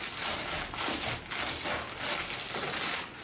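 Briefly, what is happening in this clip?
Clear plastic packaging bag crinkling and rustling as it is handled, in small irregular bursts.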